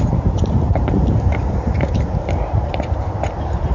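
Wind buffeting the microphone in a continuous low rumble, with a scatter of short sharp clicks and taps about twice a second.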